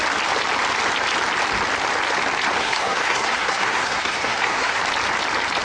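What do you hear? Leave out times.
Crowd applauding: many people clapping at once, dense and steady.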